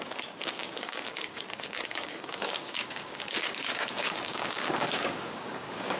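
A small clear plastic bag crinkling as it is handled and a small rubber tip is taken out of it, in quick irregular crackles that are busiest from about three and a half to five seconds in, then die away.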